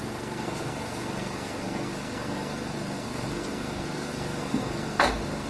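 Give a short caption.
Steady mechanical hum with a low repeating pulse, broken by four short, sharp knocks.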